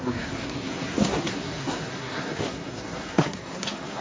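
Bags and luggage being handled and set down, with a couple of sharp knocks, one about a second in and another near the end.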